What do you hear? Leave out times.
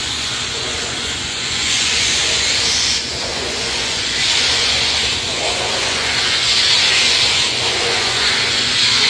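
Steam cleaner hissing steadily as its cloth-covered floor nozzle is pushed back and forth over tile and grout.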